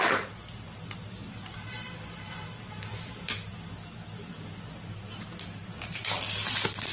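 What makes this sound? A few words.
plastic wrap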